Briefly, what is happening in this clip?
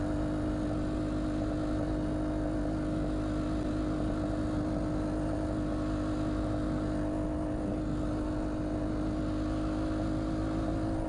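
1998 Arctic Cat 300 2x4 ATV engine accelerating under way, its pitch rising in several pulls with a short dip between each as it shifts up.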